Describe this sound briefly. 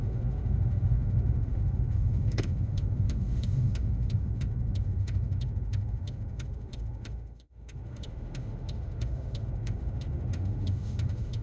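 Car driving on a town road, heard from inside the cabin: a steady low rumble of engine and tyre noise.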